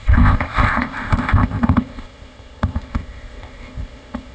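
Jet ski running slowly with a low engine hum, over a run of sharp knocks and slaps from choppy water hitting the hull. The knocks come thick for about the first two seconds, then only now and then.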